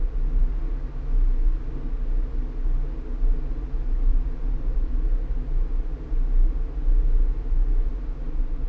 Genappe, Belgique - Pump
In the woods, there's a small house. It's a big pump, extracting water from the ground.
Genappe, Belgium